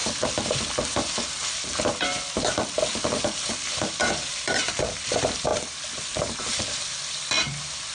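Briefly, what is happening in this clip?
Sliced onions sizzling in hot oil in a steel pot.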